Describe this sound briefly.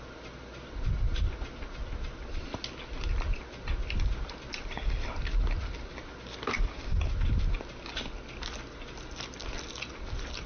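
Close-up chewing and wet mouth sounds of a person eating.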